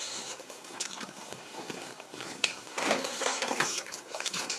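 Light household handling noise: soft footsteps and scattered clicks, then a refrigerator door pulled open with rustling from inside, and a sharp click near the end.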